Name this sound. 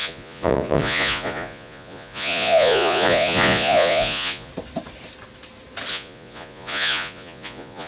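drill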